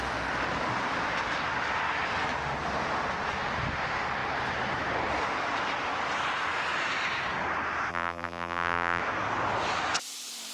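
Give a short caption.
Strong wind buffeting the microphone: a loud, even rushing noise with a deep rumble beneath.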